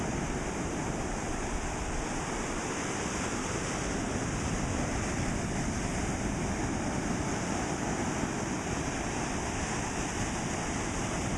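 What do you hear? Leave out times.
Ocean surf: waves breaking and washing in the shallows, a steady, continuous rushing.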